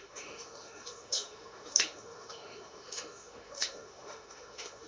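Close-up eating sounds of a person biting and chewing a slice of ripe mango: wet mouth clicks and squishy smacks, about seven separate sharp ones spread unevenly, the loudest about two seconds in.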